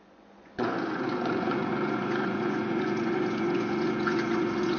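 Vitamix Professional Series 500 blender switching on about a second in and running steadily on speed 1, its 2-peak-horsepower motor spinning the blade through half a container of water that swirls into a vortex.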